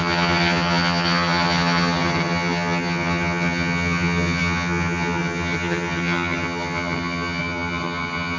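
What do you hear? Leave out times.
Stadler WINK bimodal multiple unit passing close by.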